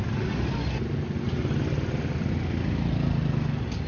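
Street traffic with motorbike engines running, louder about three seconds in.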